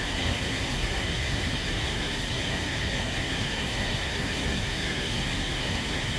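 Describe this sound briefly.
Mountain river in spate, fast white water rushing in a steady, even roar.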